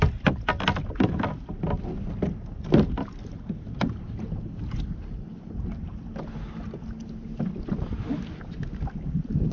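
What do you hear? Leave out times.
Wind buffeting the microphone over water moving against a fishing kayak's hull.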